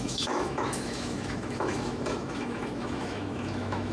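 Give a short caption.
Cooked ground meat being scraped out of a frying pan into a strainer to drain off the grease: a few short scrapes and knocks against the pan.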